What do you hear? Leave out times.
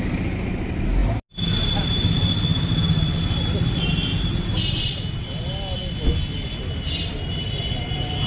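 Outdoor street ambience: steady traffic noise and indistinct voices.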